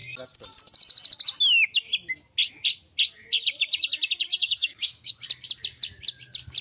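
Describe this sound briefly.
White-rumped shama (murai batu) singing continuously: fast runs of short rattling notes alternating with warbled whistled phrases.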